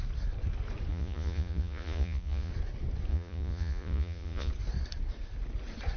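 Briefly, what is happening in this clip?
Mountain bike riding fast down a dirt singletrack: wind buffeting the handlebar-mounted camera's microphone over the low rumble of the tyres on dirt, with scattered sharp clicks and rattles from the bike.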